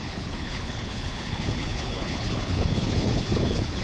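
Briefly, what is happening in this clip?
Double-stack intermodal well cars of a freight train rolling past: a steady rumble of steel wheels on rail with clickety-clack over the rail joints.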